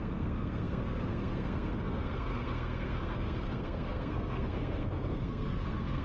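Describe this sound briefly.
Motorcycle engine and road noise while riding at a steady speed, loud and unbroken.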